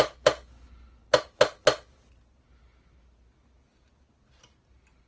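Mallet blows knocking a 3D-printed ABS part loose from a plywood print bed, where it is stuck fast on an ABS-coated surface. Six quick sharp knocks, about four a second, then a short pause and three more.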